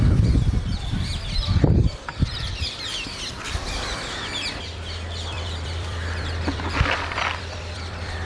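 Many birds chirping and calling at once, short quick calls overlapping each other. A low rumble sounds near the start and again about one and a half seconds in.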